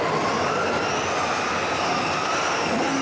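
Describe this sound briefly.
Several electric RC racing cars lapping a track in an echoing hall. Their motors whine, rising and falling in pitch over and over as they accelerate and brake.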